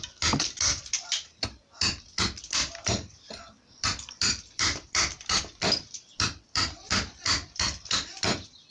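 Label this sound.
hatchet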